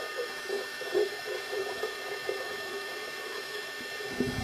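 Muffled underwater sound recorded in a swimming pool during a scuba dive: irregular soft knocks and blips over a steady high whine of several tones. A louder low rumble comes in near the end.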